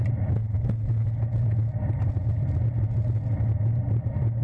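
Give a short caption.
Steady loud low rumble of a bicycle riding on wet city pavement, picked up through a handlebar-mounted GoPro Hero 2 in its housing: wind and road vibration.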